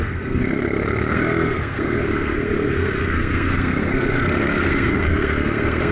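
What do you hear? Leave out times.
Stomp pit bike's small single-cylinder four-stroke engine revving up and down as it is ridden off-road, the pitch climbing and falling with each burst of throttle.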